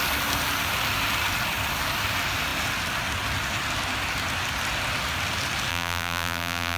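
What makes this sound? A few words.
model train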